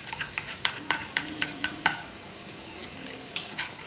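Curd and ground masala paste being mixed by hand in a small glass bowl: light, irregular clicks and taps against the glass as the fingers stir.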